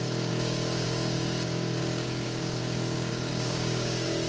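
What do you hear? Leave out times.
Motorboat engine running at a steady speed: an even, unchanging drone with a steady hiss over it.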